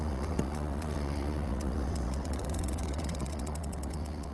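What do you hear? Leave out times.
Spinning reel's drag paying out line as a big catfish runs.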